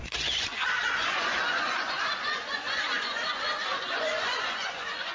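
A sharp click or two, then a canned laugh track of audience laughter lasting about five seconds and cutting off abruptly near the end.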